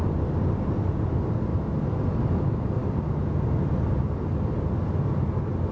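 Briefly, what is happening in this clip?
Steady road noise inside a moving car's cabin: tyres and wind at speed, with a heavy low rumble.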